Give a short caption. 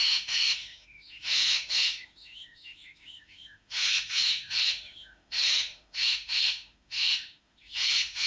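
Racket-tailed treepie calling: a long series of short, harsh calls, many coming in quick pairs or threes, with brief gaps between.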